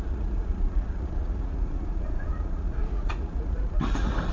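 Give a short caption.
Irisbus Crossway LE city bus running, its engine and drivetrain a steady low rumble.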